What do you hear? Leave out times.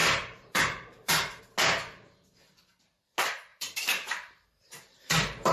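About ten sharp knocks, each with a short ringing tail.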